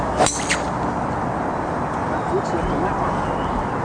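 A golf club striking a teed-up golf ball on a tee shot: one sharp crack about half a second in, over steady outdoor background noise.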